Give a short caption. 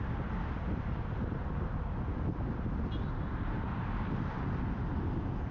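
Steady road noise from a car driving: tyre and wind rumble, heavy in the low end, unchanging throughout.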